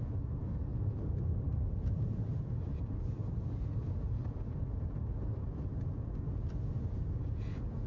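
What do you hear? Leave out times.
Car driving, heard from inside the cabin: a steady low rumble of engine and road noise.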